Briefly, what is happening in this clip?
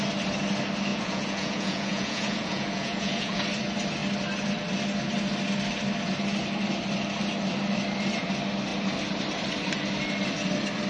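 A machine running steadily, an even low-pitched hum with a few higher overtones that holds unchanged throughout.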